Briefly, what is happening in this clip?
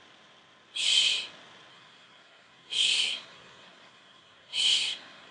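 A person's shushing exhales, 'shh' breaths blown between the teeth.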